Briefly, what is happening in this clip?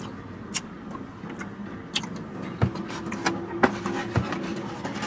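Eating sounds from fried chicken wings: chewing with many short sharp clicks.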